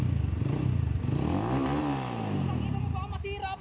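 Rusi motorcycle engine idling, then revved once: the pitch climbs to a peak about two seconds in and falls back to idle a second later, a throttle test after the cable adjustment.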